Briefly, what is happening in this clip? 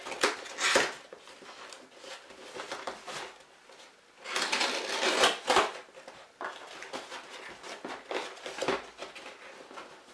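Cardboard shipping box being cut open with a craft knife and unpacked by hand: cardboard scraping and tearing, flaps and paper rustling and crackling in irregular bursts.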